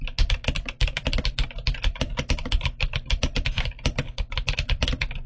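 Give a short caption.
Fast, continuous typing on a Womier V-K66 mechanical keyboard with Jixian Red switches and PBT Cherry-profile keycaps: a dense run of key clacks.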